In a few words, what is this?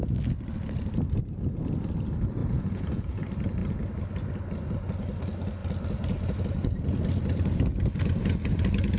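motorcycle engine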